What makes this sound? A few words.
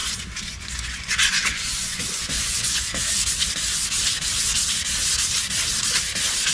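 sandpaper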